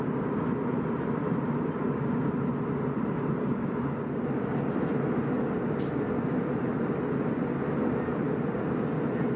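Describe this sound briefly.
Steady cabin noise inside an Airbus A321.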